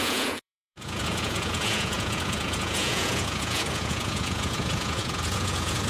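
Sonalika 750 III tractor's diesel engine and its mounted mini combine harvester running together while harvesting: a loud, steady mechanical din. The sound drops out completely for a moment about half a second in.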